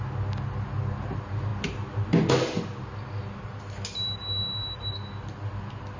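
A loud clunk about two seconds in as the Tefal electric rice cooker's lid shuts, then the cooker's control panel beeps: a long high beep about three and a half seconds in and a short one near the end as its buttons are pressed to set it cooking.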